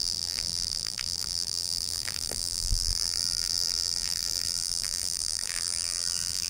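A steady high-pitched chorus of insects, continuous and faint, with a few soft clicks.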